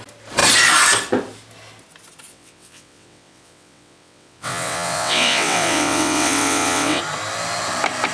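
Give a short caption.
Short scraping strokes on wood.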